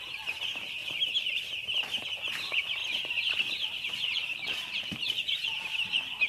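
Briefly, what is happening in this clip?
A crowd of day-old broiler chicks peeping nonstop, many high chirps overlapping into a steady chorus.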